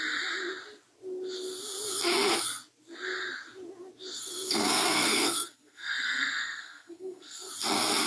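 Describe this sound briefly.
A young woman snoring in her sleep, close up.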